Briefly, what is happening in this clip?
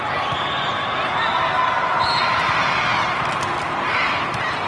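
Ambience of a busy volleyball tournament hall: many voices talking and calling over one another, with scattered thuds of volleyballs being hit and bouncing across the courts.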